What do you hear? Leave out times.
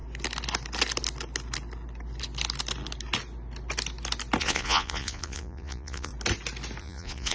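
Hands handling and opening a cardboard Donruss Optic trading-card hanger box: an irregular run of sharp clicks, scrapes and papery crinkling and tearing.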